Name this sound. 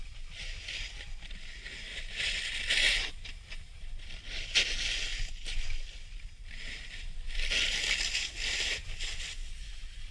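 snowboard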